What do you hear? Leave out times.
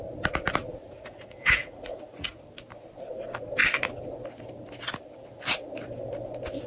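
Glossy slime being worked and mixed by hand, giving sharp irregular clicks, pops and crackles.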